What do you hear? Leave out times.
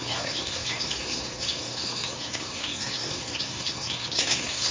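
Eggplant frying in hot oil in a wok.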